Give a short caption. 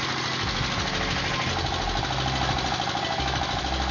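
S-1100 16 HP single-cylinder diesel engine running on test after service, its beat even and strong: a sign that the fuel injection is now working properly.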